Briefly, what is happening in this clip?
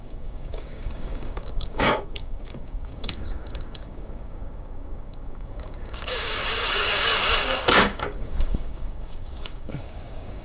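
Cordless drill with a self-centering bit running in a few short bursts, drilling pilot holes through a door hinge's screw holes. Between the bursts come small clicks of screws and the hinge being handled.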